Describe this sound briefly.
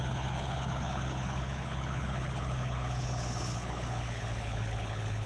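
Sonalika Tiger tractor's diesel engine running steadily under load in low-range fourth gear, pulling a Sicma rotavator whose blades churn the soil.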